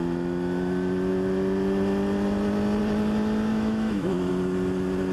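2006 Kawasaki ZX-10R inline-four running through a Two Brothers M-2 slip-on exhaust with the catalytic converter deleted, a smooth, low growl. The revs rise slowly under light throttle, dip briefly about three and a half seconds in, then hold steady.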